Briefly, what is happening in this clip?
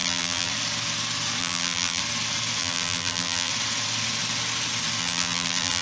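Carbureted car engine idling steadily, with no revving. It is heard through a poor camera microphone that adds heavy hiss.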